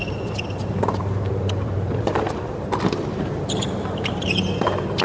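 Tennis rally on a hard court: sharp pops of racket strings striking the ball every second or two, with brief sneaker squeaks on the court surface in between. Near the end the crowd begins to cheer, swelling quickly.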